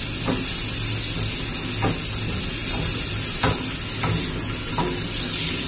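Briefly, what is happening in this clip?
Garlic cloves and almonds frying in olive oil in a small pan: a quiet, steady sizzle, with a few light clicks of a wooden spoon stirring against the pan.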